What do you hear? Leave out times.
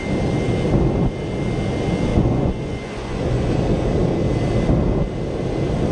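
Jet semi truck's turbine engine running loud, with a steady high whine over a dense rushing roar.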